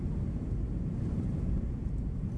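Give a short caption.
Airbus A320 cabin noise in the climb after takeoff: a steady low rumble of the jet engines and rushing air, heard inside the cabin.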